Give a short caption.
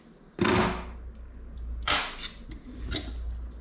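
Metal motorcycle clutch parts being handled and set down on a workbench: a dozen or so irregular clinks and knocks, some coming in quick clusters.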